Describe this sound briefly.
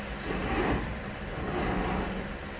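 Steady low hum from a hall's microphone and sound system.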